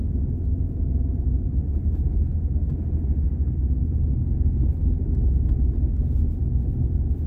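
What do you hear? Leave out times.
Car driving, a steady low rumble of engine and tyres on the road.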